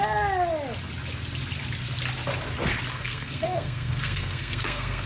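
Running water, with a person's voice giving a short rising-and-falling exclamation at the start and a briefer one a little past the middle.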